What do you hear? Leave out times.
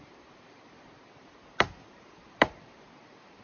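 Hatchet chopping into a thin wooden pole.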